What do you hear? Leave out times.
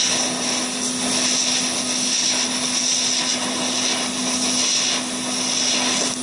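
TIG welding arc hissing steadily over a steel fuel-rail fitting, breaking off briefly several times as the torch is lifted and restarted. This is a smoothing pass over a finished weld, reheating it red hot to even out the bead and check it is fully fused.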